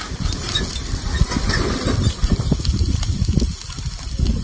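Steak sizzling on a hot stone slab while a large knife cuts through it, scraping and knocking against the rock, with irregular dull low thumps.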